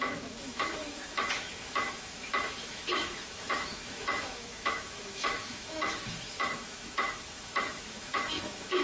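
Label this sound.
ticking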